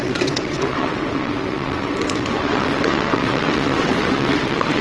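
Plastic lid being fitted and pressed onto a paper takeaway coffee cup: a few light clicks and snaps, over a steady hum of café machinery.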